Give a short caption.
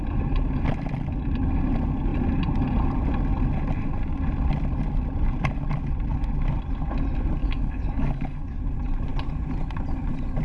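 Bicycle riding along a path, heard from a GoPro: a steady low rumble of tyres and wind on the microphone.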